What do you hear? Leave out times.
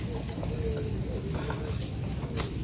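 Shallow muddy creek water sloshing and trickling as a person wades and works a plastic tube trap in it.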